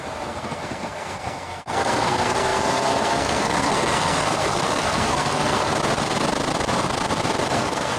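Kawasaki Z1000SX inline-four sport-tourer at riding speed, heard through wind rush on a helmet-mounted microphone. The sound cuts out abruptly about two seconds in, then returns louder, with the engine note rising as the bike accelerates.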